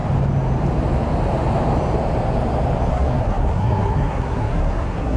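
Steady outdoor street noise: a low, even rumble of traffic.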